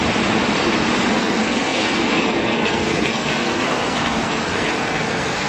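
Steady mechanical rumble and hiss of machinery running, with no distinct strokes or impacts.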